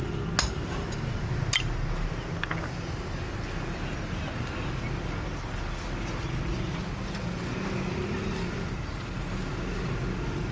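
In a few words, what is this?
anvil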